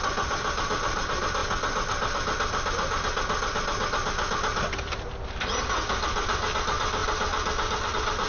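Starter motor cranking an Opel's engine in two long attempts, about five seconds and then about four, with a short pause between, and the engine does not catch. The car had run out of fuel and has just been refilled from a canister.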